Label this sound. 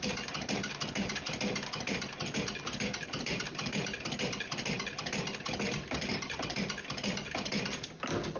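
bat rolling machine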